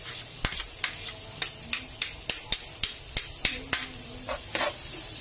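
Chopped garlic sizzling in hot olive oil in a frying pan, with a run of sharp clicks and taps as a metal ladle scrapes the garlic off a plate into the pan. The loudest tap comes about half a second in.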